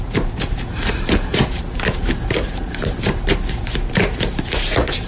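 A deck of tarot cards being shuffled by hand: quick, sharp card slaps and flicks at about four a second.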